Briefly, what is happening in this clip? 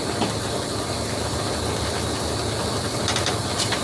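Steady low rush of a gas stove burner heating a pan of noodle soup, with a few faint clicks.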